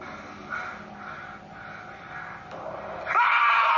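A person's loud, high-pitched scream breaks out suddenly near the end, after a few seconds of faint, muffled sound.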